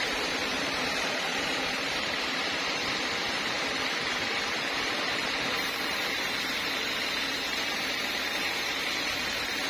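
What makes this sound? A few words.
band sawmill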